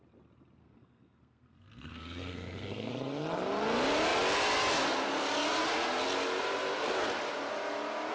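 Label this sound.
car exhaust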